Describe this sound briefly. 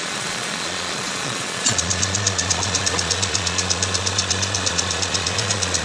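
A few clicks of control-panel switches.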